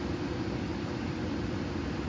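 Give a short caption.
EH500 electric locomotive's cooling blowers running loud and steady while the locomotive stands, with a strong humming tone under the rush of air.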